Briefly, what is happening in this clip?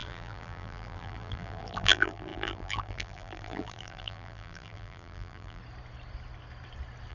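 A hand sloshing in a bucket of degreaser liquid, with splashing and dripping as wet petrified wood slices are lifted out, in three bursts. A few sharp clicks of stone slices being set down come in between.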